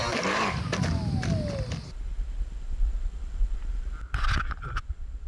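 Electric motor and pusher propeller of a small foam RC airplane buzzing as it flies past, its pitch falling. Then low wind rumble on the microphone, with a short noisy burst near the end.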